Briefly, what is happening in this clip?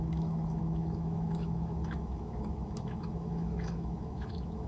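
A person chewing a bite of sausage, with faint, scattered mouth clicks.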